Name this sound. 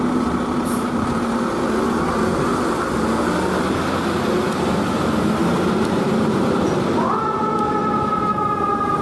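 fire truck siren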